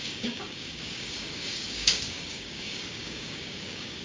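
Clothes and a hanger being handled: faint rustling, with a few small clicks and one sharp click about halfway through.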